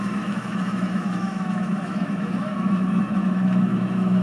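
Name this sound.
crowd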